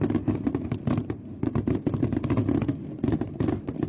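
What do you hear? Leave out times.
Aerial fireworks display by Colangelo Fireworks: a dense, unbroken run of shell bursts and crackling.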